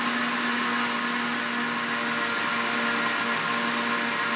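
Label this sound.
blender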